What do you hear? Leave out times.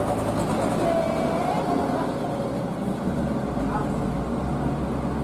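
Heavy diesel trucks climbing a steep hairpin bend, their engines labouring under load in a steady low drone.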